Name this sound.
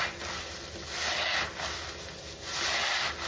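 soap suds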